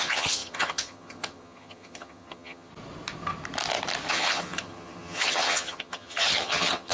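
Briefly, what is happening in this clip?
Plastic packaging crinkling in the hands in repeated bursts with short pauses, as the packet is handled, turned over and opened.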